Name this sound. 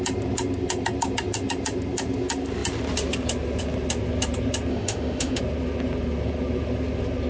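solenoid valve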